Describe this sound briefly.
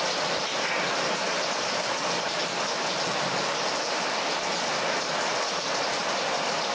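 Airbus A330's Rolls-Royce Trent 700 jet engines running steadily: an even, loud rushing hiss with a faint steady whine.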